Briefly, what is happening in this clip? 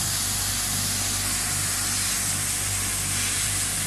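Crate-washing machine running: water jets spraying steadily inside its stainless steel tunnel, a constant hiss over a steady low machine hum.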